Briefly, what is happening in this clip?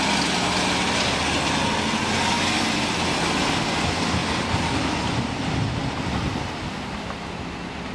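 A fire engine's diesel engine rumbles as it pulls out.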